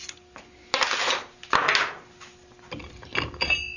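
Steel snap ring being pried off a Turbo 400 transmission's output carrier assembly: two metal scrapes, a few clicks, then a clink with a short high ring as the freed ring drops onto the workbench near the end.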